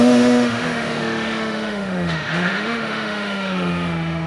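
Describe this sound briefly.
Rally cars at speed on a tarmac stage, passing one after another: each engine revs hard, its pitch falling and climbing sharply through gear changes as it brakes and accelerates past.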